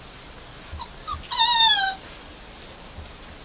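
A puppy whimpering: two short high yelps a little past half a second in, then one drawn-out whine that slides down in pitch, lasting over half a second.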